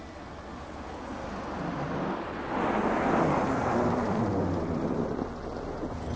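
A vehicle passing by on the road: a faint rush of noise that swells to a peak about three seconds in and then fades.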